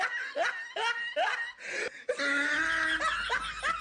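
A person laughing in short repeated bursts, about two to three a second. About two and a half seconds in, this gives way to a drawn-out voice over a low hum.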